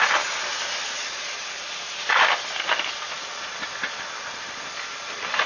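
Thunder in a recording sped up fifteen times, heard as a few short crackles over a steady hiss, the loudest about two seconds in.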